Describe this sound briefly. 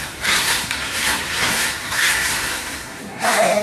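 Scuffling of bodies and clothing against a foam wrestling mat as two women grapple, with short breaths between.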